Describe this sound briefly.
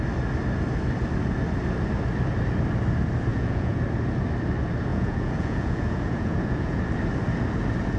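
Ship engines and machinery running in a steady low rumble, heard from the ferry's open deck with a harbour tug's diesels working hard alongside. A constant high-pitched whine runs over the rumble.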